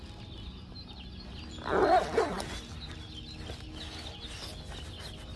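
A dog barking twice in quick succession about one and a half seconds in, over a steady low rumble.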